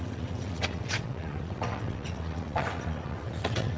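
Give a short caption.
Outdoor background noise.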